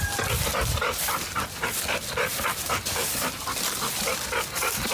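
A Labrador panting in quick, rhythmic breaths, about four to five a second.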